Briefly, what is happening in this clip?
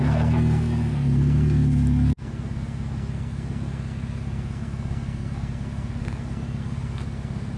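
Jeep Wrangler JK's V6 engine revving up and down as it crawls over rocks.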